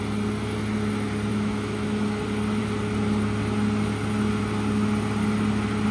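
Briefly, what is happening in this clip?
Caterpillar D6R XL bulldozer's diesel engine working.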